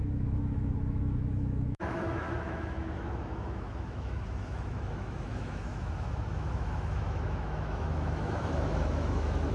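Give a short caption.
A car engine idling steadily, heard inside the cabin as a low hum.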